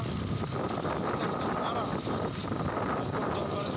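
Steady rush of wind on the microphone mixed with the running of a motorcycle and its tyre noise while riding along a road.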